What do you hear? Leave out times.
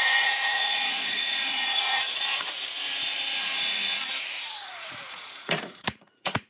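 A handheld angle grinder running with its disc against the edge of a wooden panel, a steady whine as it cuts the wood.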